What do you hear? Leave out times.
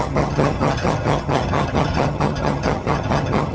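Frisco 1630, a 2-10-0 Decapod steam locomotive, chuffing in a fast, even rhythm as it works hard hauling a heavy freight train of 135 empty cars, heard close up from its tender.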